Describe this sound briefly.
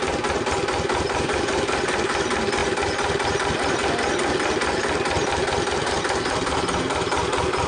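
Stationary flywheel engine of a water-well drilling rig running steadily, with a rapid, even knocking beat from its firing strokes.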